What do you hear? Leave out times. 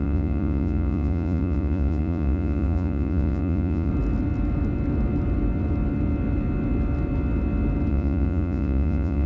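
Cabin noise of an Airbus A319 in its climb after takeoff: a steady low roar of the jet engines and airflow.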